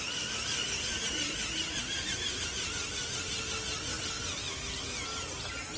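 Birds chirping and insects buzzing over a steady outdoor background hiss.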